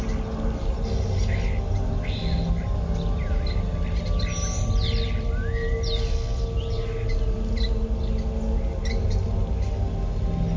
Recorded with a pair of DPA 4060s into a Marantz PMD661
Tarragona, Spain, 23 October